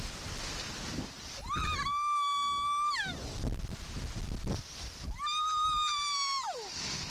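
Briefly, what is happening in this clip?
A girl screaming on a Slingshot reverse-bungee ride: three long, high screams.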